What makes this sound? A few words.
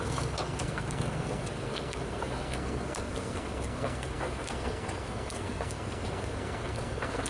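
eating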